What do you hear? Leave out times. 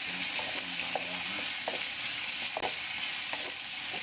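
Chillies and chicken sizzling in hot oil in a wok, with a steady hiss, while a spatula stirs them, scraping and knocking against the pan at irregular moments.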